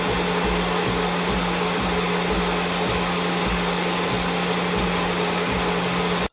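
CoreXY 3D printer running while it prints a first layer, a steady whirring hiss of its fans and motion with a constant low hum. The sound drops out for a split second near the end.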